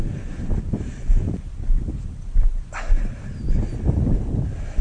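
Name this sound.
footsteps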